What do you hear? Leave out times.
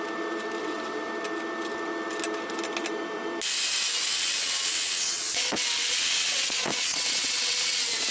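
Small steel parts clicking and clinking as they are handled on a steel welding table, over a steady shop hum. There are two loud bursts of hissing noise with a wavering high whine.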